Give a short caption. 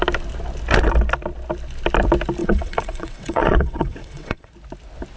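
Underwater water noise against an action camera's housing while freediving: low rushing and scattered sharp knocks and clicks.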